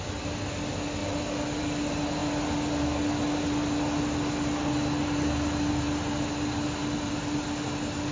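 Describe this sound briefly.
Single-screw plastic recycling granulating line running.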